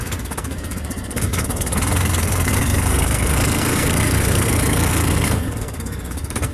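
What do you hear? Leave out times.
Small boat engine driving a long-shaft propeller, running steadily under way.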